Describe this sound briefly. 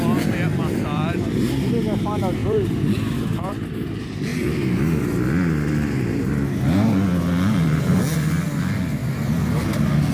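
Many dirt bikes running together on a start line.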